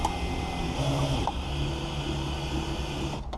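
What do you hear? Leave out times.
Power-driven windshield cutting-line winder whirring in spurts as it reels the wire or fibre line through the urethane bead holding the glass.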